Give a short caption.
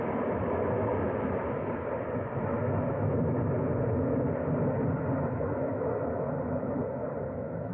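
Jet engines of a five-plane formation of F/A-18 Hornets flying past.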